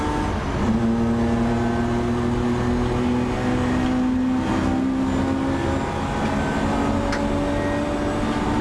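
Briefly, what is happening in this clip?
BMW E30 320i race car's 2.0-litre straight-six engine heard from inside the stripped cabin, pulling hard with its pitch climbing under acceleration.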